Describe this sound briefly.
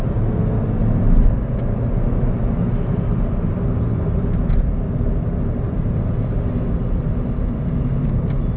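Cabin sound of a Suzuki Ignis with a 1.2-litre four-cylinder petrol engine, driving at low town speed: a steady low engine and road rumble.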